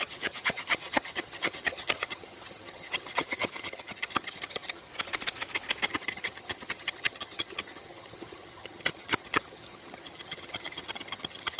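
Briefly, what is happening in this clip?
Fixed-blade knife shaving a wooden stick into a feather stick.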